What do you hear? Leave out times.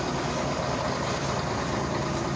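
Large diesel engine idling steadily.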